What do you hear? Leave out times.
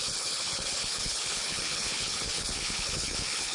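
Small electric carving tool, such as a rotary grinder, running steadily on wood. Its whine wavers slightly in pitch as the load changes.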